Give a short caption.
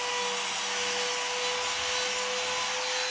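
Compact trim router running steadily at full speed, a constant high whine over a hiss of air.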